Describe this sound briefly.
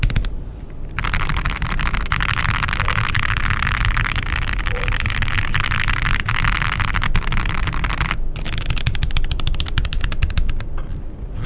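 Typing on a Zoom65 EE V2 mechanical keyboard: fast runs of keystroke clacks.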